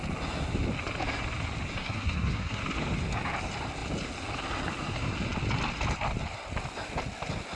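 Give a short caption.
Wind rushing over the microphone of a mountain bike in motion, mixed with the clatter and knocks of tyres and frame over rough dirt trail.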